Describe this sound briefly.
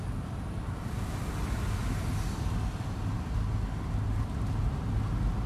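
Steady engine and road rumble heard inside a moving car's cabin.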